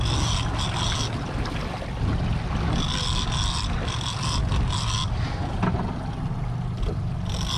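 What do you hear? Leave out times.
A big-game conventional fishing reel whirring in five short bursts as line is worked back against a heavy fish on the line. Under it runs the steady low rumble of the boat's outboard motors.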